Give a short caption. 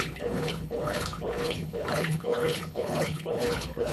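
Brastemp BWT12 12 kg top-loading washing machine agitating a load in soapy water.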